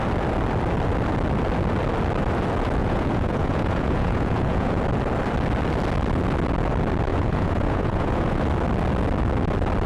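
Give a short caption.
Go-kart engine running hard as the kart laps the track, picked up by a camera mounted on the kart itself. Loud and steady, with wind rushing over the microphone.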